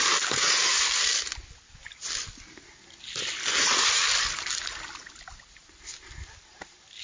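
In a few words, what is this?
fish splashing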